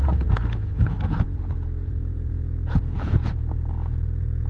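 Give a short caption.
Ski-Doo Summit 850 snowmobile's two-stroke twin engine under way, revving up and down with the throttle.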